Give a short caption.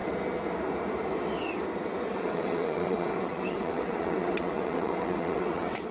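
Kirby upright vacuum cleaner running steadily, with its brush-roll belt just fitted.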